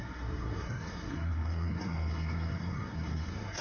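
A locomotive-hauled InterCity train on the move, heard from inside a coach: a steady low rumble with a low hum that swells in the middle. A single sharp knock comes near the end.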